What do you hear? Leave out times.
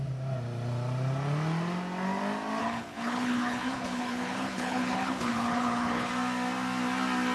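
Off-road jeep's engine revving hard under load on a steep dirt climb.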